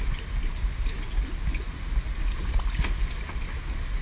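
Creek water rushing and splashing around a moving kayak, with a steady low rumble of wind on the microphone.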